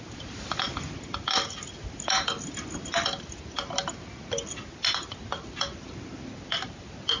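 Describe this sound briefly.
Hanging bamboo wind chime, its hollow bamboo tubes knocking together softly in irregular, scattered light clacks, some coming in quick pairs or small clusters.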